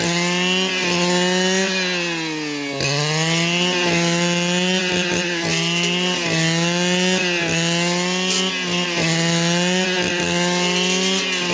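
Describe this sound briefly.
Two-stroke brush cutter running at full throttle.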